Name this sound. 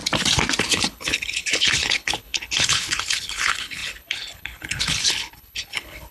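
paper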